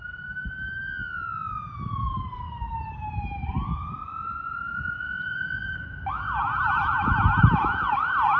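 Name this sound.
fire engine siren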